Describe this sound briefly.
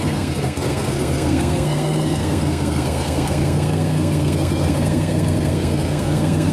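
Supercharged V8 in a blown third-generation Chevrolet Camaro pro street car idling steadily.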